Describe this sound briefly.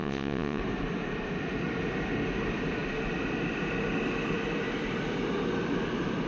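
A Seoul Subway Line 7 electric train pulls out behind platform screen doors.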